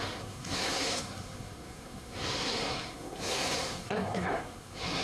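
Several soft breaths close to the microphone, spaced about a second apart, with a brief light knock a little over three and a half seconds in as a metal bracket meets the printer's side panel.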